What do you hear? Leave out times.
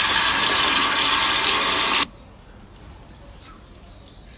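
Water running from a tap into a metal bowl and being poured over sticky rice in a woven bamboo basket while it is rinsed, in three long spells with short pauses between.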